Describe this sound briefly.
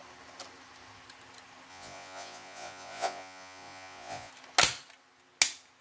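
Plastic case of a Huawei B315s-936 modem being pried open by hand: its snap-fit clips give way in scattered sharp clicks and snaps.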